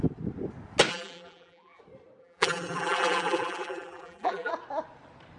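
Car door window glass struck hard in a window-film test: a sharp blow about half a second in, then a sudden crash of breaking glass lasting about a second and a half, and another sharp blow on film-protected glass near the end, which cracks but holds.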